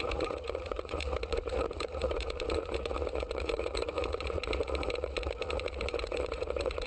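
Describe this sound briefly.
Mountain bike rolling fast down a dirt trail, heard through a GoPro mounted on the bike: a steady, loud rumble of wind and tyre noise with constant rattling.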